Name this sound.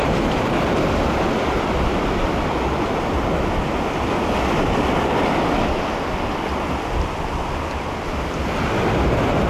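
waves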